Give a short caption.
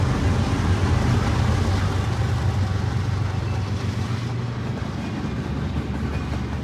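BNSF freight train passing close at speed.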